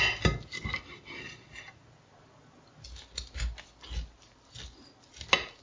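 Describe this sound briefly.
Chef's knife carving a roast leg of lamb on a ceramic plate: irregular cutting strokes.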